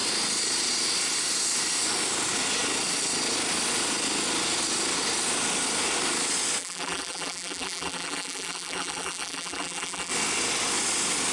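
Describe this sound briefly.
Eurocopter EC135 helicopter running on the ground with its main rotor turning, ahead of take-off: a steady, loud turbine whine with high tones over rotor noise, unchanging throughout.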